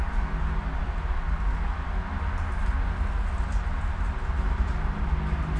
Tempelhofer Park, Berlin, Deutschland - Autobahn in dustbin
Tempelhof former airport area, info point under contruction, near motorway A100, traffic noise heard in a dustbin
(SD702, DPA4060)
Germany, 25 October 2014